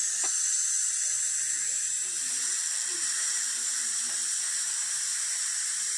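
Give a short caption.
Dental saliva ejector running continuously in a patient's mouth: a steady high hiss of suction.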